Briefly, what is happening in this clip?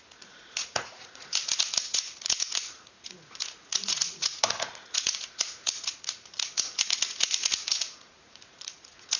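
QiYi Thunderclap v1 3x3 speedcube being turned fast one-handed.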